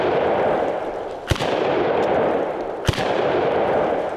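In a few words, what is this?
shotgun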